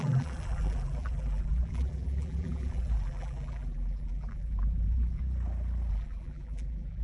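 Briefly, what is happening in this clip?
Jeep Wrangler engine working through slushy water and broken ice.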